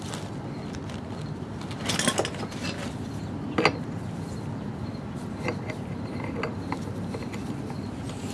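Metal clinks and rattles of a pulley installer tool being fitted on a power steering pump pulley: its bearing and nut handled on the threaded stud and an adjustable wrench set on the nut. A short rattle about two seconds in, a sharp clink near four seconds, then a few faint ticks.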